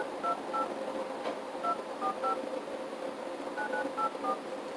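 Telephone keypad touch tones: ten short, faint two-note beeps in groups of three, three and four as a ten-digit phone number is dialed.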